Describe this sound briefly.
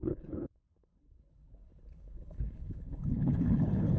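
Underwater sea sound picked up by a submerged camera: muffled sloshing and gurgling of water.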